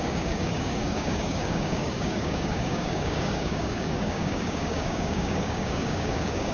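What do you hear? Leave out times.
Waterfall pouring over rock ledges into a pool: a loud, steady rush of falling water.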